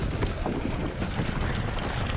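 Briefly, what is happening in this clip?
Wind buffeting the microphone as a mountain bike descends a dirt trail, mixed with tyre noise and the rattle and clatter of the bike over rough ground.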